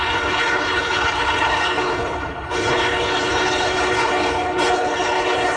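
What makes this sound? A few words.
train horn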